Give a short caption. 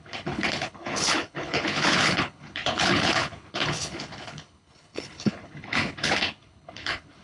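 Cauliflower being cut on a bonti, a curved blade fixed upright in a wooden base.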